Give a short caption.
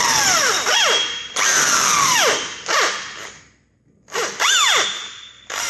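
Corded electric hand drill boring into a steel oil gallery plug in an air-cooled VW crankcase, to drill it out for removal. It runs in about eight short bursts, the trigger let off between them so the motor whine falls away each time before starting again.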